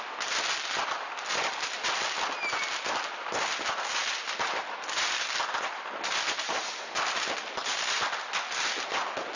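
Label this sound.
fireworks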